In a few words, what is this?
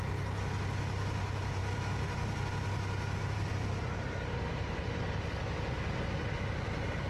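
boat engine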